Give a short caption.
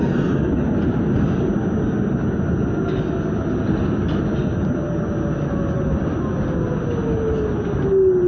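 New York City subway train running along the track with steady rumble and wheel noise.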